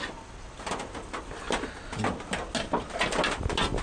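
Scattered light clicks and knocks of a metal utensil and meat against an aluminium cooking pot as boiled meat is lifted out, coming more often after the first couple of seconds. A dove coos in the background.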